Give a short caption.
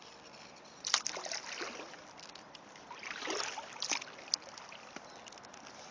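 Kayak paddle strokes in calm river water: the blade splashing and swishing, with drips, over a steady hiss.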